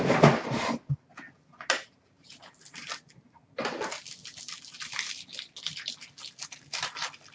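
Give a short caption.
A string of sharp clicks and snaps as a trading-card pack box is worked open.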